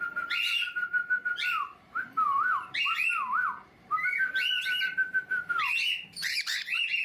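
A man whistling to a cockatiel on his hand, with long held notes that drop away at the end and short dipping notes, while the cockatiel answers with repeated sharp chirps between them.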